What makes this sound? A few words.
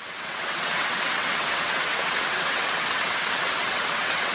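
waterfall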